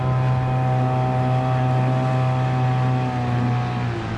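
Small Yamaha outboard motor running steadily at low revs, pushing an inflatable dinghy, with the wake churning behind; its pitch dips slightly near the end.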